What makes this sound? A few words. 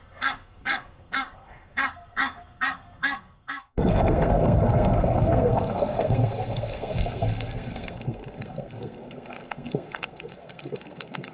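duck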